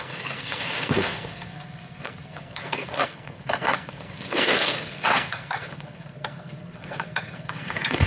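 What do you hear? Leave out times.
Long-pole palm sickle (egrek) chopping at oil palm fronds: a series of sharp crunching cracks and knocks.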